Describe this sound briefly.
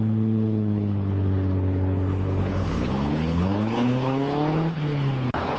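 Car engines revving hard as cars accelerate away one after another. The engine note climbs and drops back repeatedly through gear changes.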